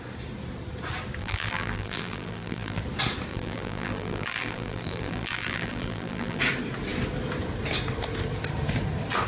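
Footsteps on a concrete floor, short knocks about once a second, with a couple of louder clicks near the end.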